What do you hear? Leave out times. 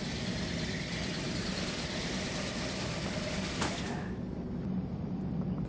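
WowWee Dragonfly RC ornithopter in flight: its small electric motor and flapping wings make a steady buzz.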